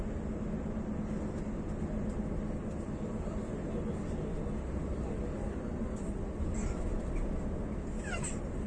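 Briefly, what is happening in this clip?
Coach engine and road noise heard from inside the bus cab, a steady drone with a low engine hum. A few brief high gliding sounds cut through.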